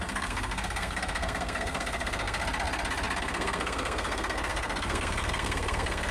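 Farmtrac 45 tractor's three-cylinder diesel engine running steadily at low revs, with a regular low beat.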